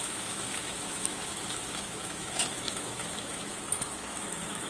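Okra and mutton frying in a metal pot, a steady sizzle with a few light clicks of a metal spoon; the sound cuts out for an instant near the end.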